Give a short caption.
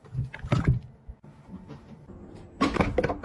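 Plastic and glass kitchen-appliance parts being handled.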